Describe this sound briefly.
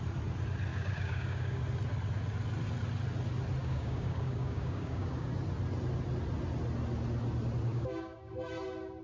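A train rumbling past close by, its low rumble slowly growing louder.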